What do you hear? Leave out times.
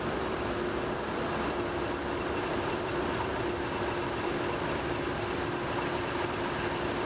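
Diesel locomotives standing with their engines idling: a Class 43 HST power car and a Class 50 side by side, running loud and steady.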